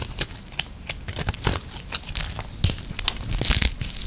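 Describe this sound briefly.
A knife blade shaving and cutting dry recycled soap, with dry crackles and crunches as flakes break off, and soap pieces crumbled between the fingers. Sharp cracks stand out here and there.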